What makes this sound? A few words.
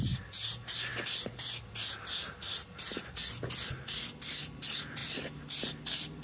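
spray can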